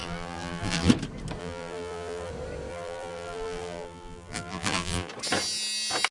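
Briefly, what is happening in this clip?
Inside a pickup's cab.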